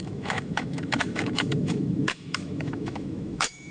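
A string of sharp gunshot-like cracks and clicks, the two loudest about two and a quarter and three and a half seconds in.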